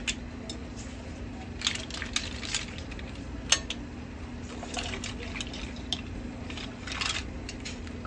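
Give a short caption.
Cooked mussel shells clicking and clattering against each other, the pot and the plate as they are scooped out of their broth with a slotted ladle, with some sloshing of the broth. The clicks come irregularly, a few louder knocks among them, over a low steady hum.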